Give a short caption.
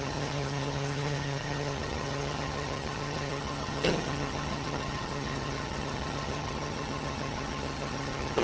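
A Cummins ISL9 diesel runs steadily while the hydraulic side-load arm of a Kann garbage body cycles.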